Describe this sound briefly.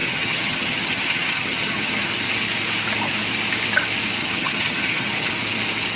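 Chicken broth being poured into a hot pan of chicken and vegetable pot pie filling, which hisses steadily as it simmers.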